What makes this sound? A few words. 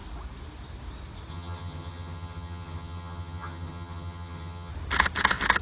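camera shutter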